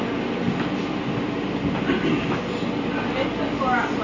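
Steady low hum of room background noise, with faint voices in the background.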